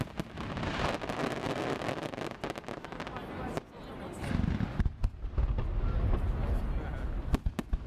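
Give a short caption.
Professional fireworks display: a dense, continuous barrage of aerial shell bursts and crackling.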